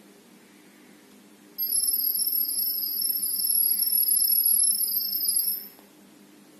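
Smartphone speaker playing the camera app's sonic-wave pairing signal: a high-pitched, slightly warbling tone with a second, higher tone above it. It starts about two seconds in and lasts about four seconds. The sound carries the Wi-Fi network details to the camera's microphone during setup.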